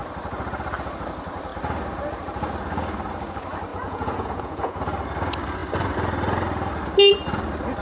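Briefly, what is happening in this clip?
Bajaj Pulsar NS200 motorcycle's single-cylinder engine running at low speed as the bike creeps along.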